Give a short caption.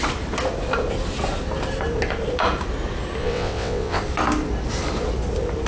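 Scattered light clicks and taps as a six-rib rubber auxiliary drive belt is worked by hand over the pulleys of a BMW M52 engine.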